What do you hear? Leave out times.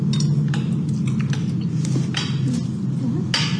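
Dishes clinking and aluminium foil food wrappers crackling as food is handled, in scattered sharp clicks.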